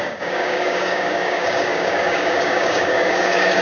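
Cuisinart stick (immersion) blender running steadily in a beaker of strawberry purée while olive oil is poured in, emulsifying it into a vinaigrette. The motor dips for a moment just after the start.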